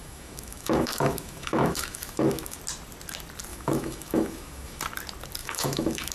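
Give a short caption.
Clear slime thick with glitter being kneaded and squeezed by hand, giving irregular, quiet squelches and small crackling pops.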